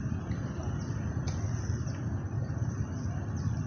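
Outdoor background: a steady low rumble of traffic under a constant high insect drone, with one faint click about one and a half seconds in.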